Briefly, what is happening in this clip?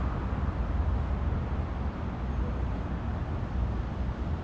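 City street traffic noise.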